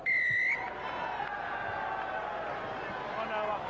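Rugby referee's whistle blown once, a short shrill blast of about half a second, awarding a try after the TMO review. Stadium crowd noise follows.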